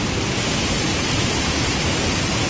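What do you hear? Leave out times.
Küp Waterfall's many thin cascades falling down a mossy cliff into a river pool, a steady rushing of splashing water.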